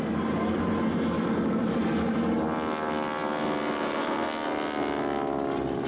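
Pratt & Whitney R-1340 Wasp radial engines and propellers of North American SNJ Texans flying past at speed: a loud, steady, many-toned drone. Its pitch bends slightly and it turns brighter and raspier for a couple of seconds in the middle as the planes pass closest.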